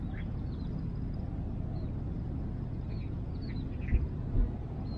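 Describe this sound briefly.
Outdoor ambience by the water: a steady low rumble with scattered short bird chirps. A few soft thumps come through.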